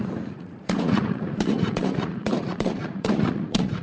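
Japanese matchlock guns (hinawajū) fired by a line of gunners in a ragged rolling volley: seven sharp shots about half a second apart.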